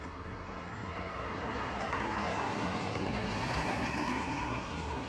Sound effects > Vehicles
Car driving by. Recorded with a phone on a cold, cloudy day.